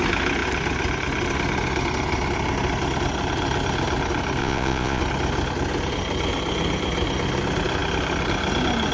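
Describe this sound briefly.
Tractor's diesel engine running continuously.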